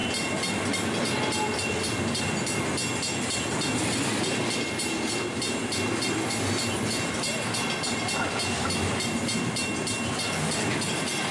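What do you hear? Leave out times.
Double-stack intermodal container train rolling past at trackside: the steady, loud rolling noise of its steel wheels on the rails as the well cars go by.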